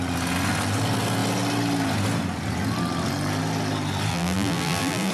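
Demolition derby minivan engines revving hard, several at once, their pitch rising and falling as the vans shove against each other.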